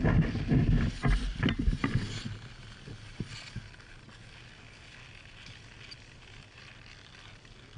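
Irregular knocks and low rumbling on an action camera's microphone, the noise of wind buffeting and gear handling, lasting about three seconds before dropping to a faint steady wind hiss.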